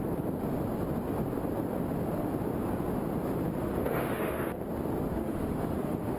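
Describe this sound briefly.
Steady rush of wind over the onboard camera's microphone on an FPV model aircraft in flight.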